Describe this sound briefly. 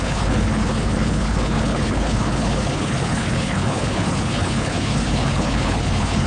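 Kuhn straw-bedding blower and its tractor running steadily, the blower's fan throwing chopped straw: a dense hiss over a steady low engine hum.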